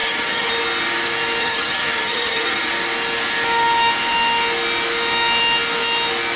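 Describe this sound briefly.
Table-mounted wood router running at full speed with a loud, steady high whine. A 1/8-inch round-over bit is rounding over the edges of small wooden rails.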